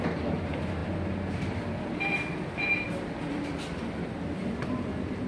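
Cabin noise of a city bus, its diesel engine running with a steady low drone as it creeps up behind another bus at a stop. Two short high beeps sound a little under halfway through.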